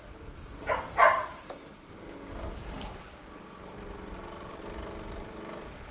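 Mini Countryman R60's engine running at low speed as the car creeps forward onto wooden ramps, with a deeper rumble swelling about two and a half seconds in. Two short, loud, sharp sounds cut in about half a second in.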